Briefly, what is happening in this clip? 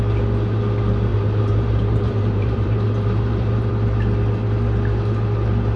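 Aquarium pump humming steadily, with a faint wash of moving water.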